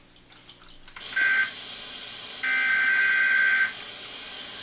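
Emergency Alert System tones, played back faintly: two bursts of the buzzy two-pitch SAME data header, a short one about a second in and a longer one of about a second and a half, then near the end a steady single-pitch weather-radio attention tone begins.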